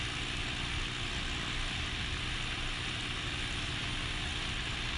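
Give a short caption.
Motorcycle engine running at a steady cruising speed under heavy wind rush over the microphone.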